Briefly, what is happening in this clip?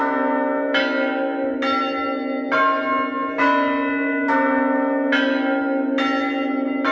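Eastern Orthodox monastery church bells ringing.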